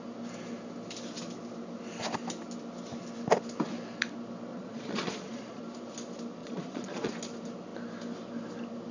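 Small Pomeranian–Chihuahua mix's claws clicking and scrabbling irregularly on a tile floor as it darts about, with a sharper knock about three seconds in. A steady low hum runs underneath.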